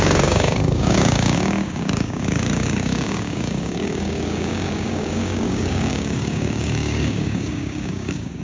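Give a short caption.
Small go-kart engines running hard as karts race around a dirt track.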